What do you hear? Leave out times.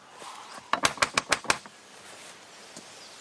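Two rounds of rapid knocking on a door, about six sharp raps each.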